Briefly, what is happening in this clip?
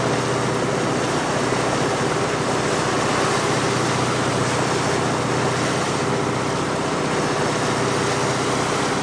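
A boat's engine running steadily at an even pitch, with a constant rushing noise of water and wind over it.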